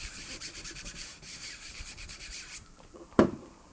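Paper being burnished by hand with a round burnishing tool over a gel printing plate to pull a ghost print: quick back-and-forth scrubbing strokes for nearly three seconds. A single sharp knock follows a little before the end.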